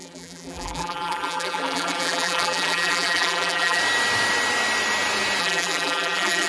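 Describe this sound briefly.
Handheld electric air blower winding down with a falling whine.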